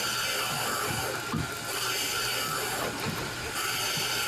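Steady low hiss of wind and sea around a small boat, with a few faint soft knocks, the plainest about one and a half seconds in, as a multiplier fishing reel is wound in against a heavy weight.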